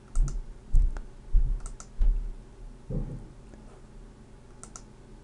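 A computer mouse clicking a handful of times, scattered short sharp clicks mixed with a few dull low thumps from handling on the desk.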